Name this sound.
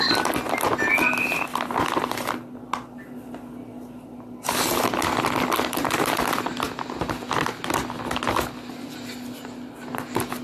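plastic bag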